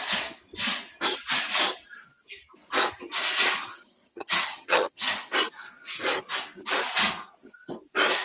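A person breathing out hard through the mouth while shadowboxing, in short, sharp puffs, about two a second, one with each punch.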